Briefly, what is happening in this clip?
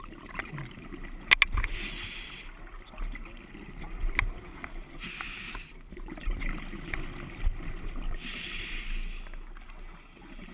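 Scuba diver breathing through a regulator underwater, heard through the camera's housing.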